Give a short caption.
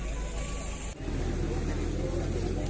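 People talking over a steady background.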